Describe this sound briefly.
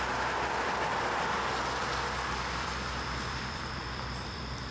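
A car passing by on a wet street.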